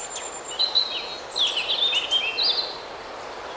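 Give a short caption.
Small birds chirping in short high bursts over a faint steady background hiss.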